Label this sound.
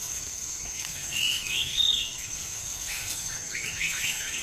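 birds and insects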